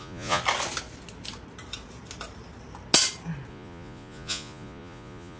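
Metal hand tools clicking and clinking on a small gasoline generator engine being taken apart: a short rattle of clinks about half a second in, one sharp loud click about three seconds in, and a softer click over a second after that.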